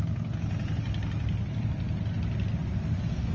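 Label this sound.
motorcycle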